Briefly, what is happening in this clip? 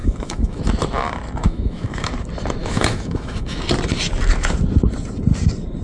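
Cardboard retail box being opened by hand.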